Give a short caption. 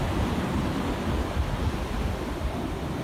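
Ocean surf washing as a breaking wave's white water spreads out.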